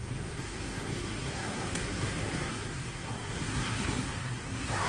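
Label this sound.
car engine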